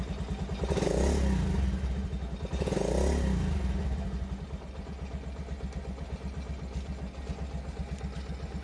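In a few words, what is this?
motorcycle engine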